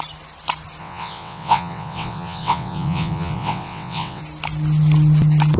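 A horse's hooves clopping on tarmac at a walk, about two crisp clops a second, over a steady low hum that swells twice. Near the end the sound cuts to a rushing noise.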